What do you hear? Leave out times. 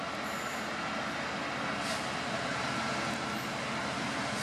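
Class 66 diesel locomotive, with its two-stroke V12 engine, approaching and running past at speed with a train of open freight wagons. The engine drone and wheel-on-rail rumble grow steadily louder as it nears.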